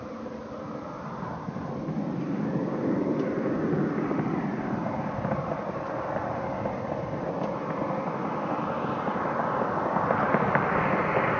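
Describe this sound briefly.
Two first-generation Acura NSX sports cars approaching, the note of their V6 engines growing steadily louder as they come near.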